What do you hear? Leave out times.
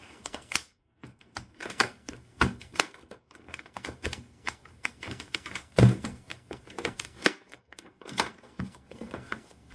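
Plastic parts of a Dyson V6 handheld vacuum clicking and knocking as its clear dust bin and cyclone are handled and pulled apart by hand. Many irregular, sharp clicks throughout.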